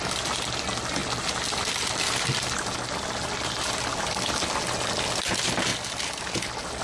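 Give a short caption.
A spoon stirring thick egusi soup in a metal pot: wet sloshing with scattered knocks of the spoon against the pot.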